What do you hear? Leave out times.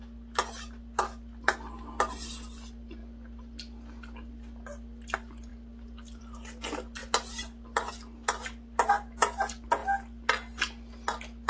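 A man eating seonji-gukbap from a stainless steel bowl with a metal spoon: close-up chewing and spoon clicks on the bowl, in three bouts with quieter pauses between, over a steady low hum.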